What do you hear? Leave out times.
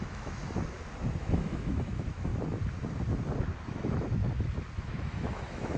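Wind buffeting the microphone in uneven gusts over surf washing against a rock ledge.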